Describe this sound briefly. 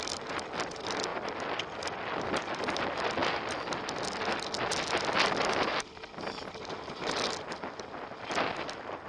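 Wind buffeting the camera microphone over the crunch of a Cube LTD Race mountain bike's tyres on a loose, stony dirt trail at downhill speed, with constant clatter and knocks from the bike over the bumps.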